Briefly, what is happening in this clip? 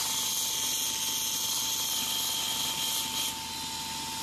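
Scattered light clinks of metal engine parts being handled.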